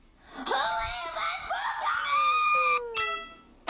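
A high-pitched voice screaming for about two and a half seconds, its pitch wavering and then sliding down, followed by a sharp click near the end.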